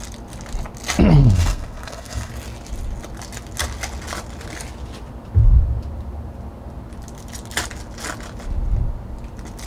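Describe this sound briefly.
Trading-card pack wrappers being torn open and crinkled and cards handled, a string of short faint rustles and clicks.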